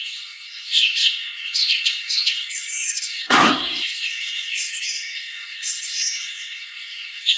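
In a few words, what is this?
small motor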